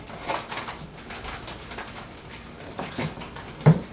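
Pocket knife slitting and scraping along a cardboard box's taped seam: a run of short scratchy rasps, with a louder knock a little under four seconds in.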